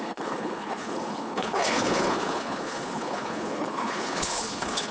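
Assembly-plant floor noise: a steady background rush of machinery, broken by a sharp knock and a short, loud rushing burst about one and a half seconds in, and another knock with a brief rush about four and a half seconds in.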